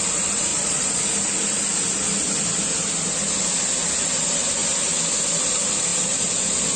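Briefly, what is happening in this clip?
Burner under a large aluminium cooking pot running with a steady hiss.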